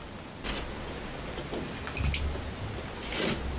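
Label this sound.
water pouring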